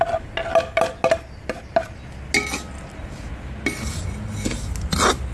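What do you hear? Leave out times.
Metal ladle clinking against a large metal pot and scraping through a dry mixture as it is stirred.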